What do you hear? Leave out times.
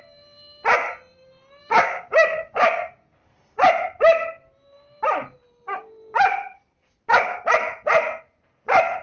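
German shepherd barking repeatedly at a cat, in sharp barks mostly two or three at a time. A thin, drawn-out whining tone sounds in several of the pauses between barks.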